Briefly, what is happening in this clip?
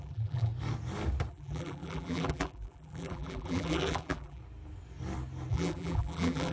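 BMW F10 550i xDrive's twin-turbo V8 through a catless Hamann/Supersprint exhaust, revved repeatedly in about ten blips, with sharp cracks and pops between them. Later, another BMW 550i V8 through a Meisterschaft exhaust revs up with a rising note.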